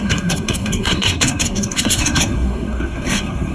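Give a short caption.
Foam sponge brush dabbing watercolour onto paper.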